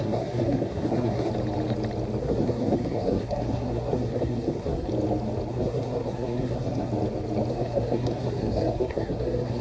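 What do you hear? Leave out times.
Water in a goldfish aquarium pouring and splashing steadily, as from its filter or aeration, over a steady low hum.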